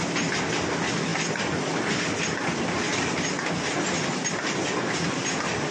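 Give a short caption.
High-speed paper cup forming machine running: a steady, fast mechanical clatter from its turret and forming stations.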